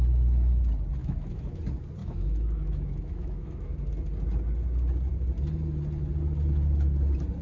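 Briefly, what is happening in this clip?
1994 Geo Tracker's four-cylinder engine pulling the small 4x4 slowly up a rough dirt trail, a steady low hum that swells and eases off several times with the throttle.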